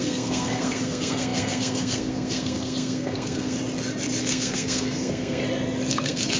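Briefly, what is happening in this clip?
Pedicure foot-spa whirlpool running: a steady motor hum with the noise of water churning in the basin.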